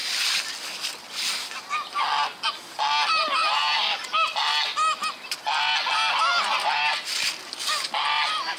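Geese honking, many short calls repeated and overlapping, starting about one and a half seconds in.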